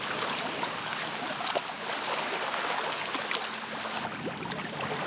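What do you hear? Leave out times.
Stainless steel hand-crank coffee grinder crushing whole coffee beans: a crunching grind with many small cracks, over lake water lapping at the shore.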